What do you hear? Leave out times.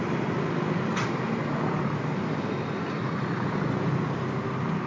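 Dense traffic on a multi-lane city avenue: car, bus and truck engines running and tyres on the road, blending into one steady, continuous noise.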